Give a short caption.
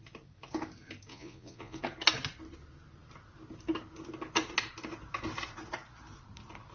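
Scattered small clicks, taps and scrapes of fingers working the LED backlight cable into its connector on an iMac's inverter board.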